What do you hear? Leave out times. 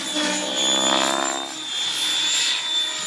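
Mikado Logo 600 electric RC helicopter.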